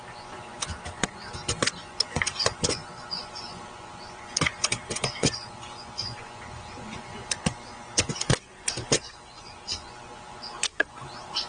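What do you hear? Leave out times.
Computer keyboard typing and clicking in irregular quick clusters, over a steady hum.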